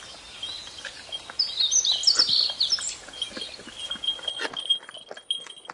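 Donkey pulling a wooden cart: scattered clops of hooves and knocks from the cart as it rolls, with birds chirping about one and a half to two and a half seconds in.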